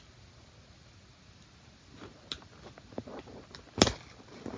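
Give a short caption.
Clear plastic press-on nail package being handled and opened.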